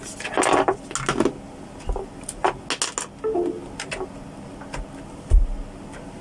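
Handling noises of a USB charging cable being plugged into a laptop and a plastic earbud charging case being moved: a cluster of light plastic clicks and rattles about a second in, then scattered clicks from the laptop's touchpad. A dull thump near the end.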